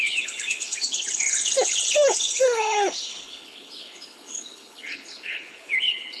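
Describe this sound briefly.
Several birds chirping and singing.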